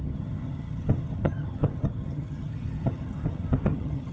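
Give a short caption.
Aerial fireworks shells bursting in a rapid, irregular string of sharp bangs over a continuous low rumble.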